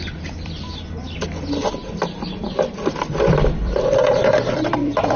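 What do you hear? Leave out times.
Iron hook clinking and scraping against a metal pan lid heaped with embers.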